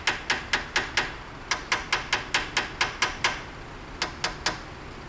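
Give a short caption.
Hammer tapping on an old wheel bearing used as a driver to seat a new wheel bearing into a Ford 8.8 rear axle housing.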